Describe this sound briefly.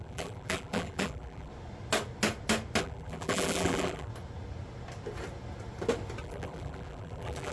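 Sharp steel-on-steel knocks and clinks in quick irregular runs as a freshly welded steel torsion bar is handled on a steel welding table.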